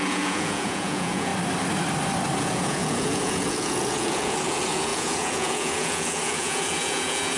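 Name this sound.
scooter engine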